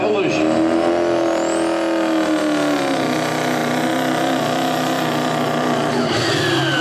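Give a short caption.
Turbocharged diesel pickup truck engine running at full throttle while pulling a weighted sled, its steady pitched note carried under a turbo whistle.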